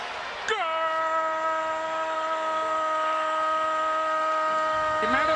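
A football TV commentator's drawn-out goal call, one steady held "goool" note lasting about five seconds, starting about half a second in over crowd noise. A second voice starts talking over it near the end.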